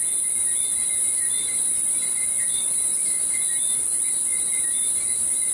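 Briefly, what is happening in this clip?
Night chorus of crickets and other insects: a steady high shrill drone.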